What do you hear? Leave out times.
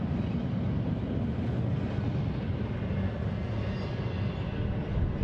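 Freight train cars rolling past at close range: a steady rumble of steel wheels on rail with clicking over the joints.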